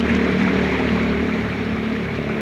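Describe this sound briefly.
Sea water washing and lapping among shoreline rocks.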